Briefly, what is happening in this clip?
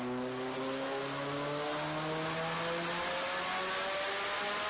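Turbocharged Honda F20B four-cylinder running a full-throttle pull on a chassis dyno.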